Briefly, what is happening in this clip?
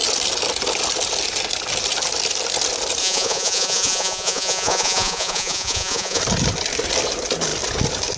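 Continuous scratchy rustling and crunching from a handheld recorder carried at a walk along a gravel path: footsteps on gravel and handling noise.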